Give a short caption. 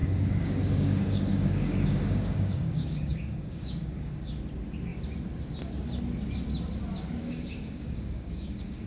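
Small birds chirping in quick repeated notes, over a steady low hum.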